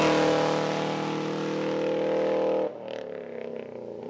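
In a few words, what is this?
rally car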